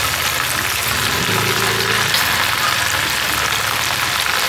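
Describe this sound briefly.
Panko-coated silkworms deep-frying in hot oil, a steady crackling sizzle, with light stirring as chopsticks and a wooden spatula turn them in the pan.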